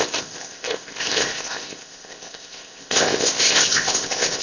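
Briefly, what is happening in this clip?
Glued-on bicycle saddle cover being peeled and flexed off its plastic base, giving faint crinkling, rustling and tearing noises in irregular bursts.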